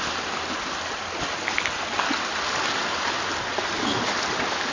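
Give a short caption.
Sea surf washing and splashing over a rocky shoreline, a steady rushing of water that swells and ebbs.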